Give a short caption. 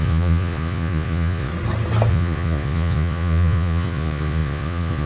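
A steady low hum that swells and dips.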